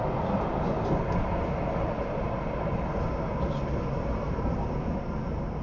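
Duewag/Kiepe B80D light-rail car running along the line, heard from inside the car: a steady rolling and running-gear noise with a faint, steady high whine.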